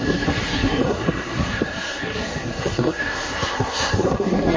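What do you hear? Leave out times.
Radio-controlled model helicopter flying overhead: a high engine-and-rotor whine that wavers slightly in pitch, over heavy wind buffeting on the microphone.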